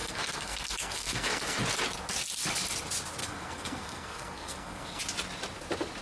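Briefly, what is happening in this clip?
Small metallic clicks and scrapes of an Allen key turning grub screws down into the pin chambers of a euro lock cylinder, with the cylinder being handled.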